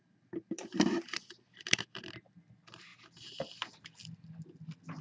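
Handling noise from a camera being picked up and turned: irregular knocks, scrapes and rustles, loudest about a second in.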